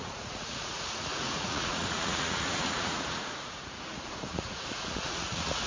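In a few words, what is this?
breaking wave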